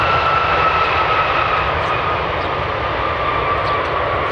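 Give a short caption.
Airliner engines running at an airport.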